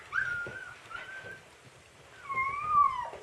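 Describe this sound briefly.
Husky puppy howling.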